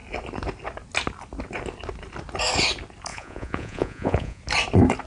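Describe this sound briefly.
Close-miked eating: a person chewing mouthfuls of lontong padang, rice cake and vermicelli noodles in curry sauce, with irregular wet mouth clicks and smacks, a few louder than the rest.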